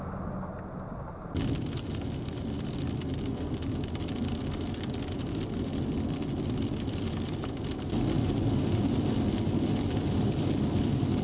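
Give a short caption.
Heavy thunderstorm rain.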